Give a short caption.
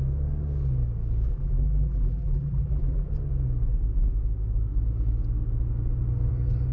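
Mazda MX-30's 2.0-litre mild-hybrid petrol engine heard from inside the cabin as the car pulls away in traffic.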